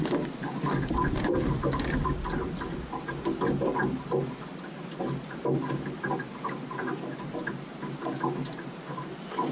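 Irregular light clicks and knocks from fishing tackle and boat gear while a hooked fish is played on rod and reel. A steady low hum starts about nine seconds in.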